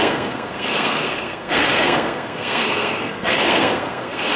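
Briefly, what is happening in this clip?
A woman's pumping breath in a yoga kriya.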